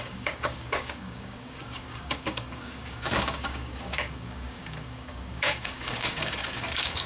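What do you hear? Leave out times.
Scattered clicks and light metallic clatter from hand work on a CD player mechanism. The sheet-metal disc clamp bracket is lifted off the CD deck and set down on the workbench.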